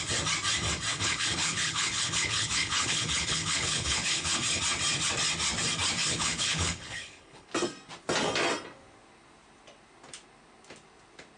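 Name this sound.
filing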